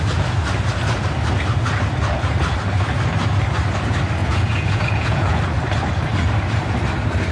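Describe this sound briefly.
Durango & Silverton narrow-gauge passenger coaches rolling past, their wheels clicking in a rapid, regular rhythm over the rail joints with a steady low rumble.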